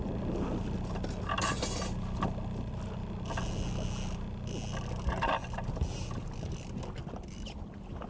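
Outboard motor running steadily at trolling speed, a low even hum, with a few brief noisy bursts and a sharp knock about five and a half seconds in.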